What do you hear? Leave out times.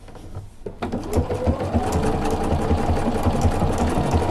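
BERNINA 770QE sewing machine: a few light clicks.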